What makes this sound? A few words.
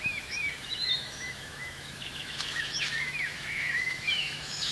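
bird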